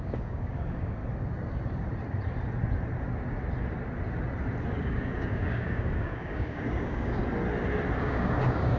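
Street background noise: a steady low rumble of city traffic that grows a little louder toward the end.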